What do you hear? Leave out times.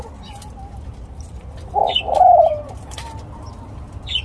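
Senegal dove × ringneck dove hybrid giving its nest coo.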